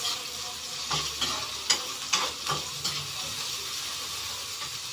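Ginger, garlic and onion sizzling as they sauté in oil in a kawali (wok), with a spatula scraping and clattering against the pan several times in the first three seconds, then a steady sizzle as they brown.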